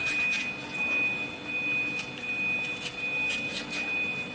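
A steady high-pitched tone, broken by short gaps now and then, over a few faint crisp snicks of a small knife cutting through a red bell pepper held in the hand.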